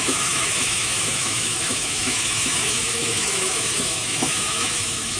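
Mutton pieces frying in oil in an open pressure cooker as they are stirred and browned, a steady sizzling hiss.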